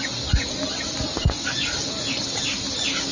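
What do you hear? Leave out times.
Breaded chicken pieces deep-frying in hot oil in a clay pot: a faint sizzle with a few sharp pops of spattering oil.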